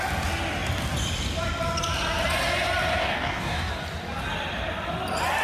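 Basketball being dribbled on a hardwood gym floor during a game, with players' shouts and calls, all echoing in a large hall.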